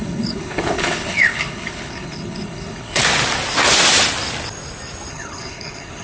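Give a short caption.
Insects chirring steadily in a high-pitched chorus, with a few short falling chirps now and then.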